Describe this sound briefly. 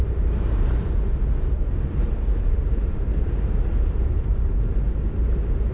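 Steady low rumble of a car driving at road speed, heard inside the cabin: tyre and engine noise.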